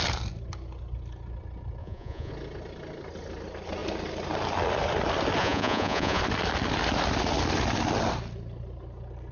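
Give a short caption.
A car's tyre rolling over and crushing objects on asphalt.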